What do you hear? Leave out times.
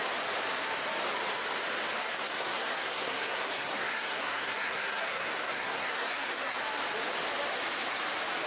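Steady rushing hiss of a tall indoor waterfall, with water falling in thin streams down a cylindrical wall.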